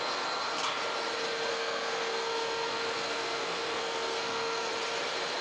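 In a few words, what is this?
vacuum cleaner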